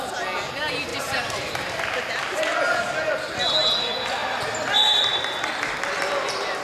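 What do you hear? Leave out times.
Volleyball match in a large gym: players' voices calling and shouting, and sharp ball hits and bounces on the hardwood court, with repeated short high-pitched tones throughout.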